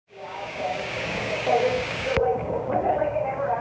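Indistinct, unintelligible talk over a steady hiss; a little over halfway through the hiss cuts off abruptly with a click, and the low talk carries on.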